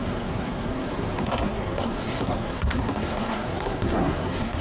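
Computer keyboard and mouse clicks: a few scattered, irregular taps starting about one and a half seconds in, over a faint steady hum.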